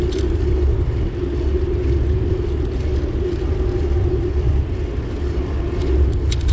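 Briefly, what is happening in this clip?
Steady low rumble and hum of a moving vehicle, with a few sharp clicks or knocks now and then.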